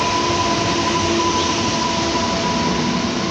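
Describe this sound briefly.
Newag Impuls 2 electric multiple unit running along the platform.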